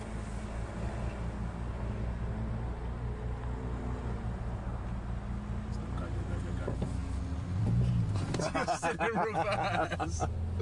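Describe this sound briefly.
Car engine idling steadily, a low hum heard from inside the car's cabin.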